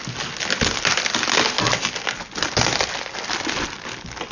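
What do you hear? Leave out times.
Plastic vacuum-bag film and mesh flow media being torn and peeled off a freshly oven-cured composite layup.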